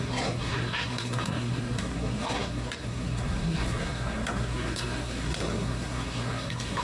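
A metal spoon clinking and scraping against metal pots as a cook stirs several pots of simmering stew on a gas range. The clinks come at irregular moments over a steady low hum.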